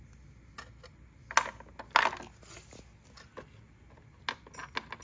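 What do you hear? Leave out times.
Irregular small clicks and taps of miniature plastic toy pieces being handled, set down and slid into a Miniverse toy kitchen's compartments, over a low steady hum.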